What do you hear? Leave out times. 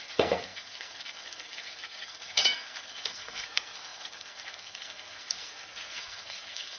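Chicken pieces sizzling in hot spice paste in a metal pot while a slotted metal spatula stirs and fries them in the masala.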